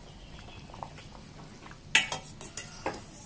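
Steel ladle clinking and scraping against a stainless steel pot while stirring pieces of dough in hot water, with one sharp clink about two seconds in and a few lighter taps.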